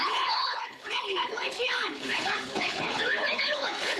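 Excited children's voices, high-pitched and overlapping, calling out and squealing with no clear words.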